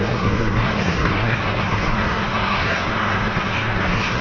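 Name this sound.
jet airliner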